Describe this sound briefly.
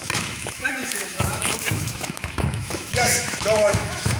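A football being kicked and headed on a grass pitch: irregular dull thuds at uneven intervals, with running footsteps and voices in the background.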